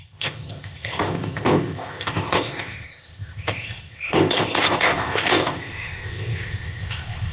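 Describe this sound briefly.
Clicks and knocks of a screwdriver, wires and electrical parts being handled on a wooden table.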